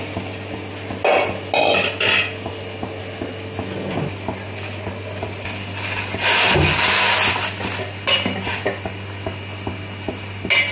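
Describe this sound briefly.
A steel spoon clinking and scraping against a stainless steel pot while Maggi instant noodles are stirred into boiling water.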